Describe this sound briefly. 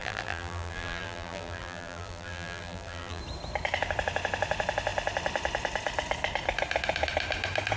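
White storks clattering their bills.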